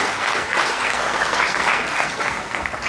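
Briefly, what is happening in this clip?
Audience applauding.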